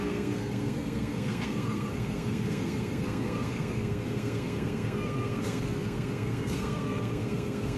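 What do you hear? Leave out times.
Epilog laser engraver running a raster engraving job on a keychain.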